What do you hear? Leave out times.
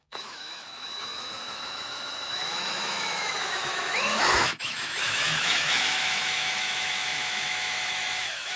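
Electric power tool motor running in short edited stretches.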